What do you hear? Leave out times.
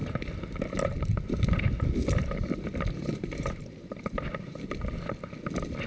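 Footsteps and rustling of a hunter walking through dry grass and brush, with irregular crunches and knocks from boots and brushing stems.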